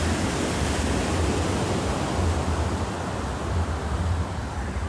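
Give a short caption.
Ocean surf breaking and washing up a sandy beach, the noise swelling and easing as each wave comes in, with a steady low rumble of wind on the microphone.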